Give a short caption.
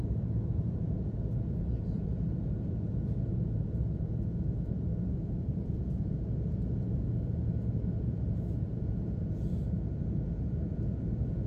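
Steady, deep-rumbling cabin noise of a Boeing 777-300ER climbing out after takeoff, heard from a window seat by the wing: its GE90-115B turbofans running at climb power.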